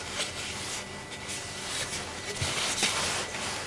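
Soft, irregular rubbing and handling on a wooden bowl, with a short sharp click near the end.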